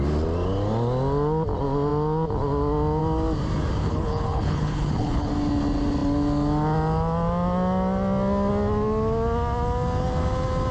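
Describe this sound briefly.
Sport motorcycle engine at racetrack pace, heard from on board: the revs climb and fall repeatedly through gear changes.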